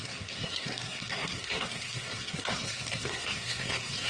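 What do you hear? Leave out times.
Chopped vegetables sizzling in oil in a pan while a metal spatula scrapes and taps against the pan.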